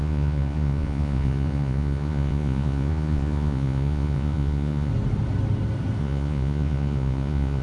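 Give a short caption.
Steady jet engine drone and airflow heard inside the cabin of a Boeing 757-300 during its climb after takeoff: a loud low rumble with a few steady whining tones over it.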